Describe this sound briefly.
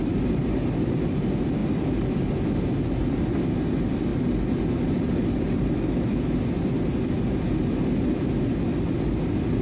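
Steady cabin noise of an Airbus A320neo airliner in flight: an even, loud rush of airflow and engine sound, heaviest in the low range.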